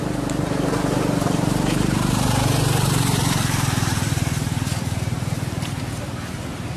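A motor vehicle engine passing by, growing louder to a peak about two and a half seconds in, then fading away.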